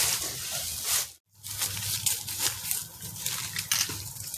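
Footsteps crunching and rustling in dry fallen leaves, with fabric or tarp rustling. The sound drops out completely for a moment about one and a half seconds in, then continues as scattered crackles.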